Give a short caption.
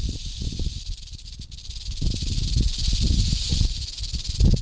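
Albino Western diamondback rattlesnake buzzing its tail rattle steadily and without pause, the snake's defensive warning. Irregular low rumbles come and go beneath the buzz.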